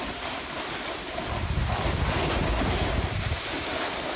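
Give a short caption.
Wind buffeting the microphone: a steady rushing noise throughout.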